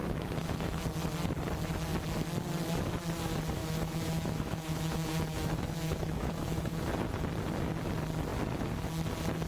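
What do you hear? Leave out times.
Multirotor drone's electric motors and propellers humming steadily, picked up by the drone's own camera microphone, with wind rushing over the microphone.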